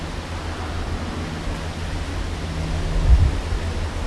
Kleiststrasse Mannheim - Kasimir Malewitsch eight red rectangles
before the rain
Mannheim, Germany, 30 July 2017